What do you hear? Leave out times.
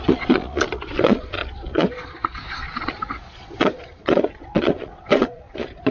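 Metal detector being worked over a freshly dug hole.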